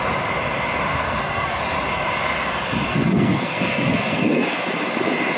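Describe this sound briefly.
Twin-engine jet airliner's engines at takeoff thrust during the takeoff roll and climb-out, a steady rushing noise heard from across the airfield.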